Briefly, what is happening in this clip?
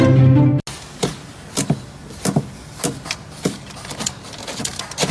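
French bulldog's claws clicking and scraping on a car's door sill and floor as it struggles to climb in.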